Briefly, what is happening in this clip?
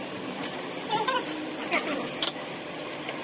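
Dishes and cutlery clinking and scraping during a meal, in scattered short knocks over a steady sizzling hiss.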